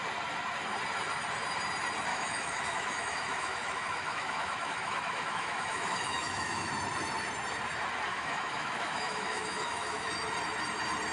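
Sawmill blade cutting lengthwise through a large, very hard, dry bengkirai (yellow balau) log: a steady loud screeching whine of many high tones over the rasp of the cut, wavering in pitch about halfway through.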